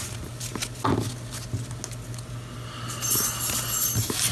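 Trading cards being handled on a tabletop playmat: one sharp tap about a second in, then faint rustling near the end, over a low steady hum.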